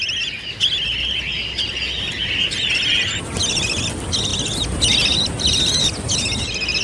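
Budgerigars chirping and warbling in a quick, continuous high chatter. The chatter grows louder in bouts from about three and a half seconds in.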